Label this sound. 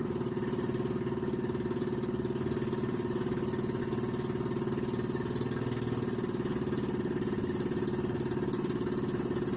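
boat engine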